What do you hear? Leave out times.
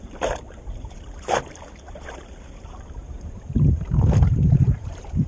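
Small waves slapping against the hull of a drifting fishing boat on calm water: three short sharp slaps over a low steady wash.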